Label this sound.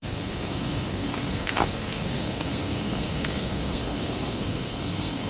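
insects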